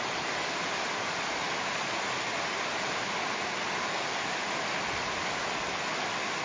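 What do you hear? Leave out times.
Shallow mountain stream running over stones: a steady, even rush of water.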